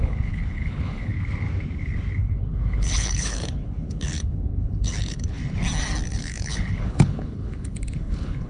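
A spinning reel being cranked in several bursts, its gears whirring, with a sharp click a little past the middle and a few small clicks near the end.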